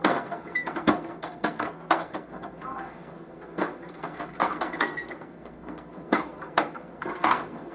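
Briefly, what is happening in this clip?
Copy paper being set into a Kyocera copier's pulled-out paper drawer and pressed flat, with a string of irregular sharp clicks and knocks from the plastic tray and its paper guides.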